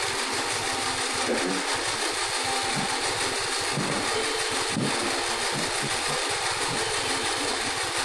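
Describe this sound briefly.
Esky Co-Comanche coaxial electric RC helicopter in flight: its small electric motors and counter-rotating rotor blades whirring steadily at a high pitch.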